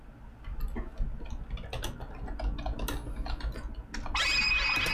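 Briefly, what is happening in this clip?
Computer keyboard typing and mouse clicks, a scatter of short light clicks.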